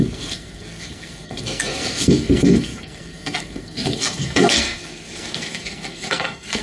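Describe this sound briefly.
Irregular metallic clinks and knocks of parts and tools being handled while a wheel is fitted onto its hub.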